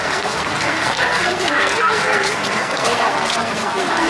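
Many voices chattering at once in a walking crowd, none standing out, with light scuffing footsteps on pavement.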